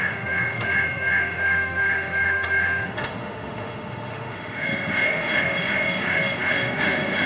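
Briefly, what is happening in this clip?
Level crossing warning bells ringing in a fast, even pulse while an Adelaide Metro diesel railcar passes over the crossing.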